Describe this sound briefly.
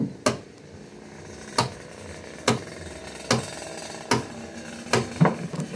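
Hammer blows on timber during boat carpentry.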